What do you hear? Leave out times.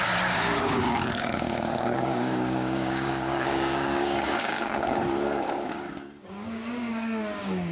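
Rally cars passing one after another at full throttle, engines revving up and falling back through gear changes, with tyres squealing in the corners. The sound cuts abruptly between cars several times.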